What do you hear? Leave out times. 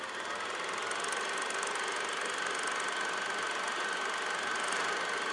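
A small machine running with a rapid, even clatter and a steady high tone.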